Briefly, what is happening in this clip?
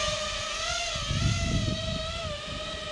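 A 4S FPV quadcopter's MT2204 2300 kV brushless motors and propellers whining steadily as it hovers low under the load of a cinema camera.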